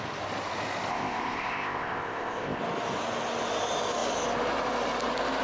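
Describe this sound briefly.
Bogdan A30220 city bus driving past on a street.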